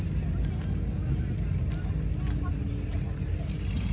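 Outdoor ambience dominated by a low, unsteady rumble of wind on the microphone, with a faint steady engine hum in the distance and faint voices of people around the beach.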